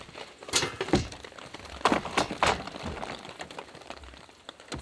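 Wooden camping gear knocking and clattering as boards are handled and pulled out of the back of a van: a series of sharp knocks, with several close together about two seconds in.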